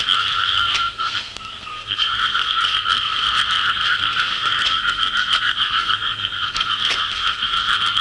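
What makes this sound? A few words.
frogs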